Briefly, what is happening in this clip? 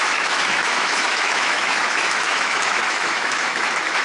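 Audience applauding.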